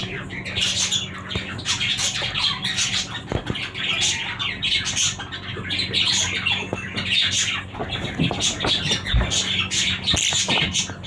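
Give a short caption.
Budgerigars chattering: a busy, unbroken run of short squawks and chirps.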